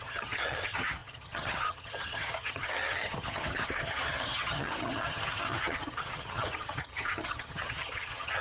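Mountain bike on Maxxis Minion DHF tyres rolling fast over a dry, leaf-covered dirt trail: leaves crackling under the tyres, with constant small clicks and rattles from the bike over bumps.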